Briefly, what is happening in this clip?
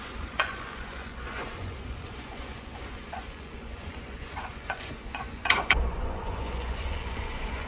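Beaten egg sizzling in an oiled rectangular tamagoyaki pan, with chopsticks scraping and tapping against the pan as the omelette is rolled.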